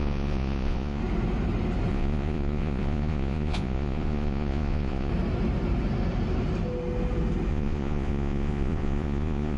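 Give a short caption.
Steady cabin noise of an Airbus A380 airliner in flight: a constant low rush of airflow and engine noise.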